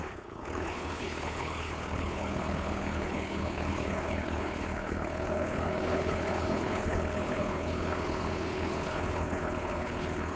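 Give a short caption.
Honda GX35 four-stroke brush cutter engine running at a steady high speed while cutting grass, its pitch wavering slightly under load.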